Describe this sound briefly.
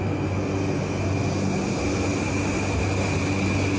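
JR East E235 series 1000 electric multiple unit pulling away from the platform. The running noise grows steadily louder as it gathers speed.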